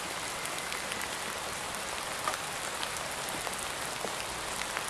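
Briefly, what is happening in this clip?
Steady rain falling: a dense, even hiss with many small sharp drop ticks scattered through it.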